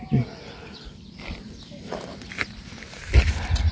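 A goat bleats once, briefly, just after the start. Low bumps follow near the end.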